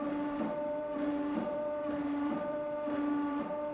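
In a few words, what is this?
hydraulic press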